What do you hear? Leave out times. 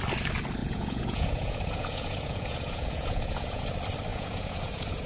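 Water sloshing and splashing as a pair of oxen drag a plough through a flooded paddy field.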